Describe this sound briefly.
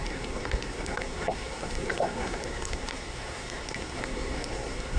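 Underwater sound picked up through a camera's waterproof housing.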